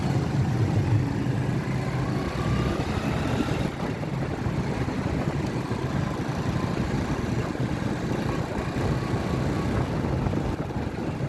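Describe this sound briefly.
Motorcycle engine running steadily while riding through city traffic, with road and wind noise.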